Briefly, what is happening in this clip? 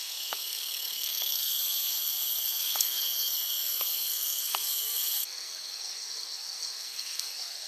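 Chorus of insects buzzing steadily at a high pitch.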